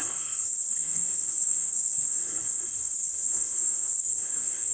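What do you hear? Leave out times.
A loud, steady, high-pitched insect chorus from the trees, typical of cicadas.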